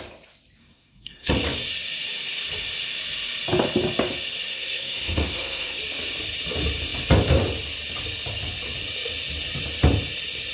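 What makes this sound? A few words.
water tap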